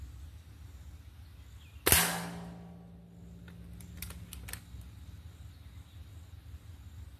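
A single shot from a Gamo Swarm Whisper .22 air rifle, a sharp crack with the pellet striking a steel target plate at close range, the plate ringing on and dying away over a few seconds. A few light clicks follow about two seconds later.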